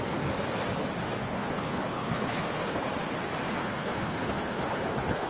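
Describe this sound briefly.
Small ocean waves breaking and washing up on a sandy shore: a steady rushing surf that swells and eases gently.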